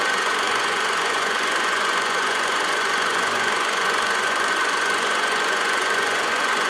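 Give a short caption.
Steady mechanical running noise with a thin, high, steady tone on top.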